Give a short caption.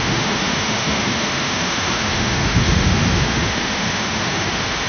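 Heavy cyclone rain pouring steadily.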